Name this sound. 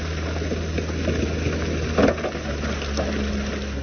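diesel engine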